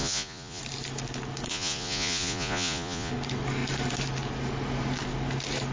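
Clear plastic bag crinkling and rustling in irregular crackles as a paper instruction manual is handled and pulled out of it.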